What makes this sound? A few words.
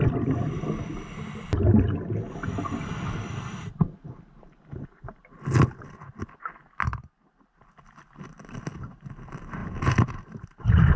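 scuba bubbles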